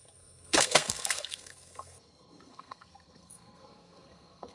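A short noisy burst of splashing and scuffling about a second in, lasting under a second and tailing off, then quiet.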